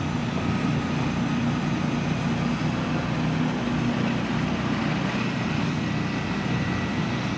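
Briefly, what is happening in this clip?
Norwood Frontier OS-27 manual bandsaw mill running steadily, its small gasoline engine driving the band blade as the saw head is pushed along the track through a log.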